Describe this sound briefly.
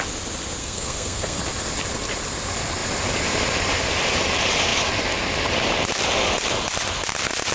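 Small cone fountain fireworks (Vegas Vulcanus) hissing steadily as they spray sparks.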